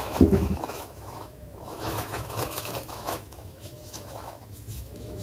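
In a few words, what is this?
bread tearing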